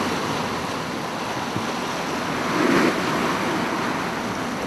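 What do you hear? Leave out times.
Sea surf washing against rocks.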